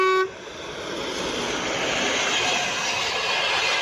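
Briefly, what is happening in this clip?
TEP70 diesel locomotive sounding its horn: one long blast, two short blasts.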